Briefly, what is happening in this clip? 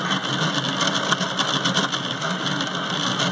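RostockNano delta 3D printer running a print: its stepper motors whir and buzz steadily as the print head moves.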